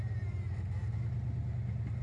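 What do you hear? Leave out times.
Rock crawler's engine running under load as it climbs a steep rock ledge.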